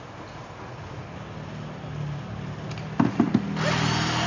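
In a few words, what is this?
cordless drill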